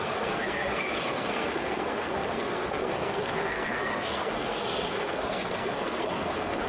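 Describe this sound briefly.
Steady rush of a flowing stream.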